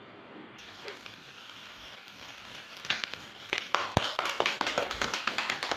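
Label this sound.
sparkler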